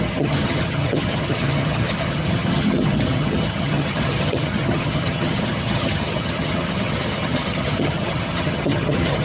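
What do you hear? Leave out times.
Stylus nib tapping and stroking on the glass of a Wacom Cintiq 24 Pro pen display: faint, irregular small taps with soft scratching between them.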